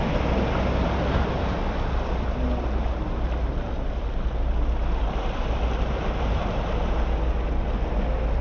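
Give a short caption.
Ocean surf washing onto the beach, a steady rush, with wind buffeting the microphone and adding a heavy low rumble.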